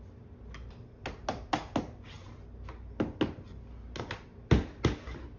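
Rigid vinyl plank flooring being handled and tapped into place: a dozen or so sharp, irregular knocks and clicks, several in quick pairs.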